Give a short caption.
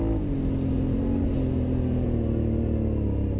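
Can-Am Outlander 800 ATV's V-twin engine being raced hard, its revs repeatedly dropping off and climbing again through the corners.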